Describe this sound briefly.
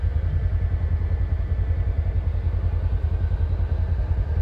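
Vehicle engine running steadily, a low, evenly pulsing rumble heard from inside the cab.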